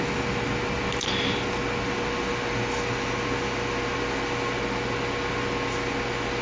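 Steady quiet room tone: a low electrical or fan-like hum over a soft hiss, with a single faint click about a second in.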